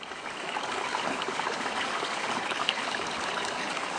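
Small mountain stream trickling and splashing over rocks, fading in at the start.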